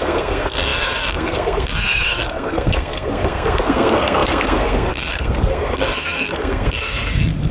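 River water lapping and sloshing around a wading angler, with about five short hissing swishes of fly line as he fishes and casts the fly rod.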